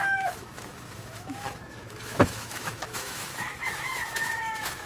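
A rooster crowing: the end of one crow at the very start, and a second crow of about a second and a half beginning about three and a half seconds in. A single sharp click comes about halfway through.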